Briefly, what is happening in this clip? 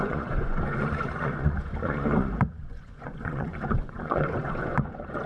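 Water splashing and sloshing around the hull and float of an OC1 outrigger canoe under paddle strokes, with a few sharp slaps or knocks.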